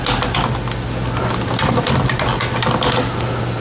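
Typing on a PC keyboard: irregular key clicks in short runs with pauses between them, over a low steady hum.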